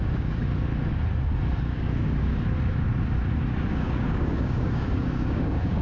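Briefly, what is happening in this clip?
Motorcycle under way on a paved road: its engine runs steadily beneath wind rushing over the microphone.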